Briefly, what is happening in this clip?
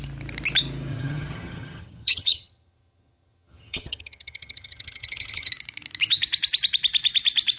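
Lovebird chattering in its long, very fast 'ngekek' trill, rapid high notes run together in long runs.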